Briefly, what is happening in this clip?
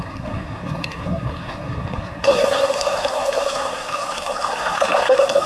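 Water gurgling and sloshing as heard through an underwater camera.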